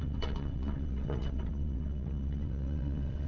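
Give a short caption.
Hitachi ZX120 excavator's diesel engine and hydraulics running steadily, heard from inside the cab. A high-pitched beep sounds in three spells, short beeps in uneven runs with a few longer held tones: the iDig machine control's audible grade guidance as the bucket nears and holds the target depth. A few knocks as the bucket works the soil.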